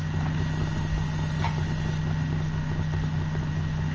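Steady low electrical hum in the recording, with a couple of faint clicks about one and a half seconds in.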